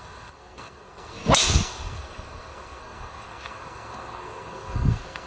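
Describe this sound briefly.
A golf club striking a ball off the tee.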